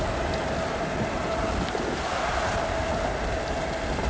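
Road and rain noise inside a moving car in a heavy storm: a steady wash of rain and tyre hiss on the wet road with low rumble, and a steady tone running under it.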